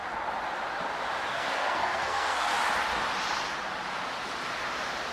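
Steady rushing noise that swells about two to three seconds in.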